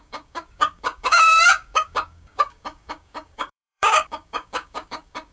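Chicken clucking in quick, even beats, about five a second, broken twice by a drawn-out squawk. The clucking cuts out dead for a moment about three and a half seconds in and then starts over, as a looped clip does.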